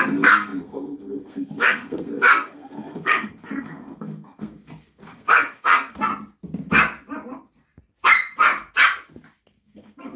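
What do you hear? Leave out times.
Chihuahua puppies yapping in high, sharp barks, mostly in quick pairs and threes with short pauses between, as they play boisterously.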